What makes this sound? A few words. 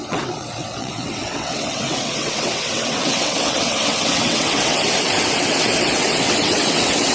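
creek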